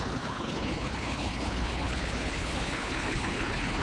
Sound effects > Vehicles
Car going 13
Car sound recorded outdoors in Hervanta, Tampere using an iPhone 14 Pro. Recorded near a city street on a wet surface for a university vehicle sound classification project.
hervanta, road, tampere, outdoor, drive, engine, car